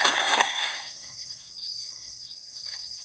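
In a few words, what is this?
cast net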